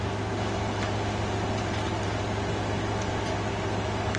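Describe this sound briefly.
Steady, even hum of a running household appliance, with a few faint ticks over it.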